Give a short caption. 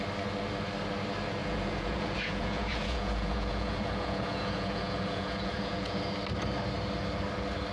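Plastic parts of a Konica Minolta Bizhub copier's drum unit being handled.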